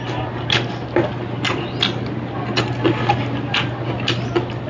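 Eating sounds of a person eating snails and rice by hand: short, sharp clicks and smacks coming irregularly, about two a second, over a steady low hum.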